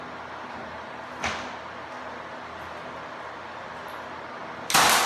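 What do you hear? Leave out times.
Senco F-18 cordless 18-gauge finish nailer firing nails into window trim.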